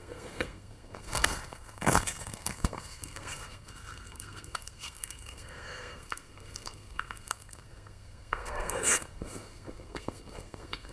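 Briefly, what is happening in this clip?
Close-miked eating sounds: chewing and biting mouthfuls of mutton biryani and curry, with many wet mouth clicks and smacks and a few louder bites.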